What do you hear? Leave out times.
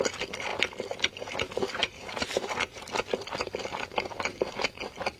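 Close-up crunching and chewing of crispy, sauce-glazed fried chicken: a steady stream of crackly chews, with a few louder crunching bites standing out.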